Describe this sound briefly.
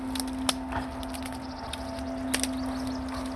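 Dry twigs and undergrowth snapping and crackling underfoot as people push through dense scrub: a scattered series of sharp cracks, with a steady low hum underneath.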